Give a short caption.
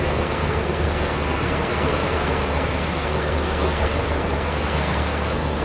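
Steady low hum with an even hiss over it from the cruise ship MSC Poesia's engines and ventilation machinery, unchanging throughout.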